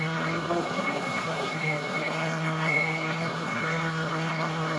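Royal commercial upright vacuum cleaner running steadily over carpet: a rush of air with a steady high-pitched whine and a low motor hum.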